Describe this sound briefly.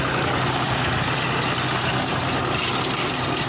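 John Deere 5045D tractor's three-cylinder diesel engine running steadily under load as it pulls a Green System RB0311 round baler, with a dense mechanical rattle from the working baler. The sound fades gradually as the tractor and baler move away.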